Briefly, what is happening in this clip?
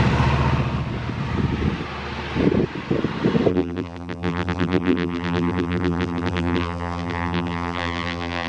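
EMD SD80ACe diesel-electric locomotive working under load on a steep grade as it pushes a loaded iron-ore train, its diesel engine giving a steady deep drone.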